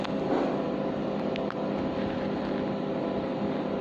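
A steady hum with a few faint, short clicks.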